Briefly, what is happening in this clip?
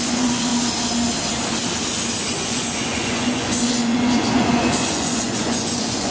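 BNSF intermodal freight train's flatcars loaded with truck trailers rolling past close by at speed: a loud, steady rush of steel wheels on rail.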